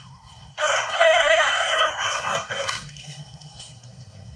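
A rooster crowing once, one call of about two seconds, the loudest sound here.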